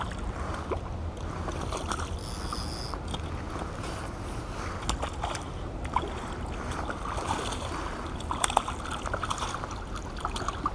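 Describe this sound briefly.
Water sloshing and splashing against a rocky shore in irregular bursts, as a hooked trout thrashes at the surface and is drawn in to the rocks, over a steady low rumble.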